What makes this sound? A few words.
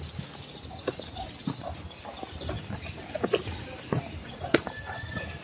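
rooster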